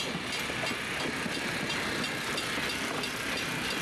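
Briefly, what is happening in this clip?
Passenger train of heavyweight coaches rolling past, wheels clattering over the rail joints, while a grade-crossing bell rings steadily.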